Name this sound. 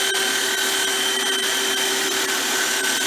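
belt sander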